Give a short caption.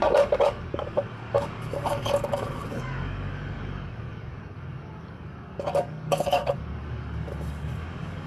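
Cats chewing and smacking on food up close, in short runs of wet clicky eating noises with pauses between, over a steady low hum.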